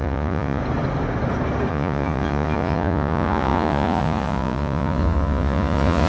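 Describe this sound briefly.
Heavy diesel construction machinery running steadily at a soil-grading site, with a low engine drone throughout and four louder noisy swells as the machines work.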